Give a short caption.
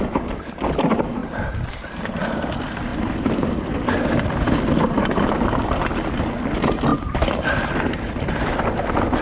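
Mountain bike riding down a dirt forest singletrack: knobbly tyres rolling and skidding over dirt and roots, with frequent knocks and rattles from the bike over bumps and wind buffeting the microphone.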